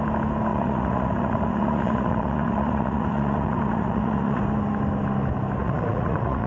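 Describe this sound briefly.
Royal Enfield Scram 411's single-cylinder engine running at a steady cruise on the road.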